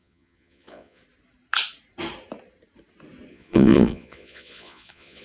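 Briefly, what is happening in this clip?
Plastic lotion bottle being handled.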